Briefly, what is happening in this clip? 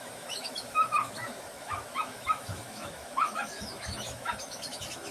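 Short, high-pitched animal chirps and squeaks at irregular intervals over a steady background hiss.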